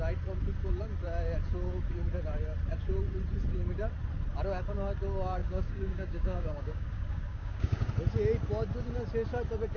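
A man talking over the steady low rumble of a moving motorcycle and wind buffeting the microphone.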